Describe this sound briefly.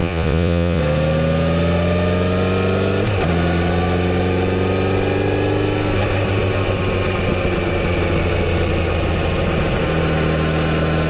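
Kawasaki Z900RS inline-four engine pulling through the gears on the road.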